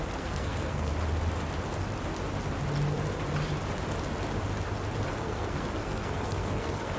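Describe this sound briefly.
Steady rain falling, an even hiss of drops on surfaces.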